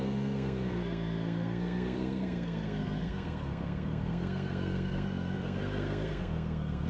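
Triumph Sprint ST1050's three-cylinder engine running at low revs, its pitch rising and falling gently with the throttle.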